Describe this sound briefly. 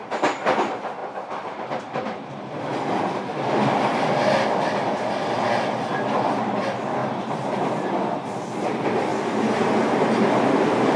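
Running sound inside a JR Kyushu 305 series electric train's motor car on the move. A steady rumble of wheels and running gear, with wheels clicking over rail joints now and then, often in pairs.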